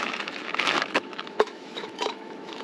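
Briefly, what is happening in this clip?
Plastic food bag rustling and about four sharp clicks and taps as egg dumplings are taken out and laid in a ceramic bowl inside a steel pot.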